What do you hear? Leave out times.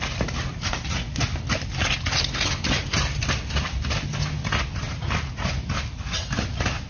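Horse's hooves striking wet sand footing in a steady, even rhythm as it trots circles on a longe line.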